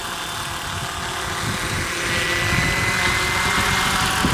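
Electric MD500 scale RC model helicopter hovering low under a heavy slung load: steady rotor noise with a thin high motor whine that rises slightly in pitch and grows louder about halfway through, over an irregular low rumble.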